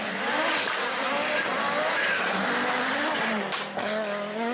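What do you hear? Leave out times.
Rally cars at racing speed on special stages, one after another.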